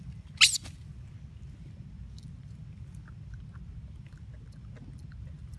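Baby long-tailed macaque giving one short, sharp squeal about half a second in, followed by faint scattered squeaks and rustling as an adult handles it.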